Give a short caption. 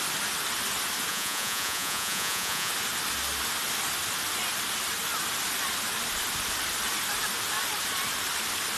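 Waterfall rushing steadily into its rock pool, a continuous even roar of falling water.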